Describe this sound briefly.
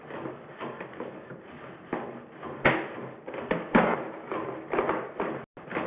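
Sewer inspection camera and its push cable being worked through a drain pipe.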